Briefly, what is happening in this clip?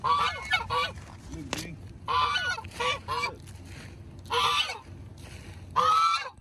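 White domestic geese honking: a string of loud, nasal honks, some singly and some in quick runs of two or three.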